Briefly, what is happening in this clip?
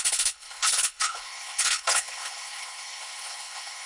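Welder laying tack welds along the seam of a steel lower-fender patch panel.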